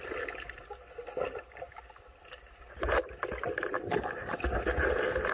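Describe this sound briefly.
Underwater sound through a speargun-mounted camera: a muffled water rumble with frequent knocks and scrapes as the gun and diver push through submerged reed stalks.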